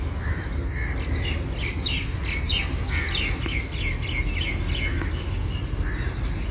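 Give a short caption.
Birds calling in quick series of short repeated notes, over a steady low rumble.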